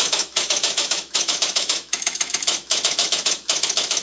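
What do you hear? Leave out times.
1974 Gottlieb Out of Sight electromechanical pinball machine clattering through its game-start reset.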